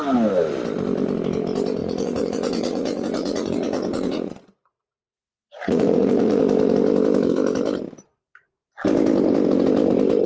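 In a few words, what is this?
chainsaw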